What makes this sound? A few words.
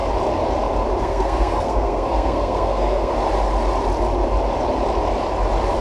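water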